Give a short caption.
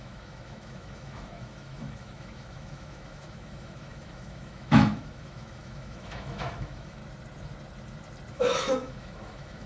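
Kitchen work sounds over a steady low hum: a few sharp knocks.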